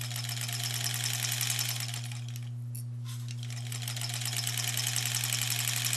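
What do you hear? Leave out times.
Sewing machine stitching fabric strips in two runs of rapid, even stitches, with a brief stop between them. A steady low hum sits underneath.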